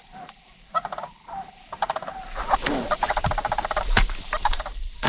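Sandhill cranes calling overhead: scattered calls early on, then a dense rolling, rattling chorus from about two seconds in. A few sharp cracks follow near the end, the last and loudest just before the end.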